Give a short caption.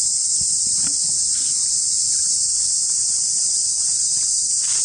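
A steady, high-pitched chorus of forest insects, unbroken throughout, with a few faint short clicks and rustles now and then.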